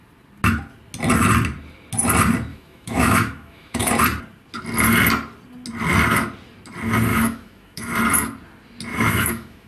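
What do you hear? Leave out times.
Flat metal file pushed across a metal strip clamped in a small bench vise.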